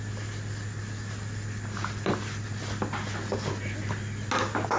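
Clear plastic bowls knocking against each other and a high chair tray: a few light knocks from about one and a half seconds in, then a quick run of louder clacks near the end.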